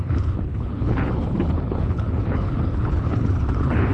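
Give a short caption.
Wind buffeting the microphone over the rumble of a mountain bike's knobby tyres rolling fast down a loose gravel road, with a constant clatter of stones and the bike rattling over bumps.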